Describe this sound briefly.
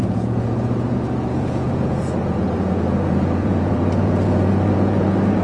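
Steady low drone of a vehicle cruising at road speed, heard inside the cabin: engine hum mixed with tyre and road noise.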